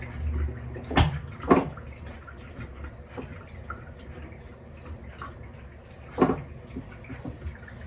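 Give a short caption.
Panasonic top-loading washing machine running.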